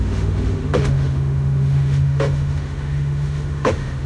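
Feet landing on a wooden deck during small exercise hops: three evenly spaced thuds about a second and a half apart, over a steady low hum.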